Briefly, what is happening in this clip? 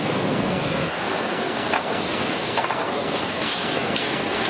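Sawmill lumber-handling machinery running loudly: a steady mechanical din with scattered knocks and clatters as boards from a tilted lumber package drop and slide along a lugged chain decline conveyor.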